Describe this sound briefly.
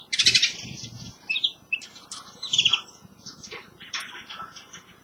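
Caged canaries and other small finches giving short, scattered chirps and calls, faint overall.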